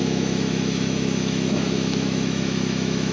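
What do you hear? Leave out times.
A small engine running steadily at a constant speed, giving an even low hum.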